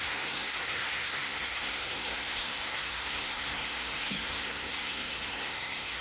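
Marinated salmon fillets sizzling steadily, skin side down, in hot coconut oil in a non-stick frying pan.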